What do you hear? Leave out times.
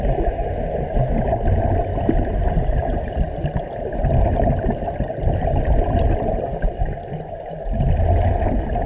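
Continuous underwater bubbling and gurgling of air venting from surface-supplied Sea Trek diving helmets, heard underwater. It dips briefly a few times.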